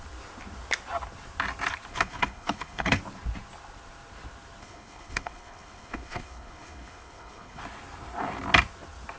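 Scattered short clicks and taps, like computer keyboard keys and mouse buttons, with one sharper knock about eight and a half seconds in.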